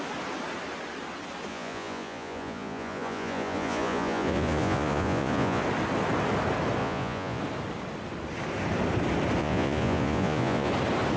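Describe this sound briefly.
Sea water washing and splashing against the side of a small boat, with wind on the microphone. The rush of water swells and eases in several surges.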